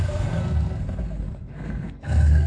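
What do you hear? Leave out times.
Tiger roaring in several rough, deep surges.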